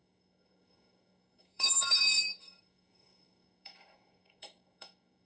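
Metal striking metal once, about one and a half seconds in, ringing briefly with a bell-like tone, followed by three faint clicks.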